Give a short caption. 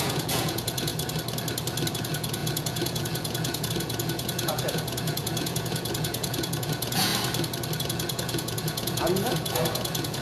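Electric mixer motor running steadily with a fast, even pulsing hum.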